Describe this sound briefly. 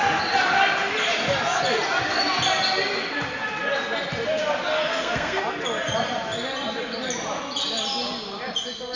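Basketball being dribbled on a hardwood gym floor, with sneakers squeaking and players and bench voices calling out.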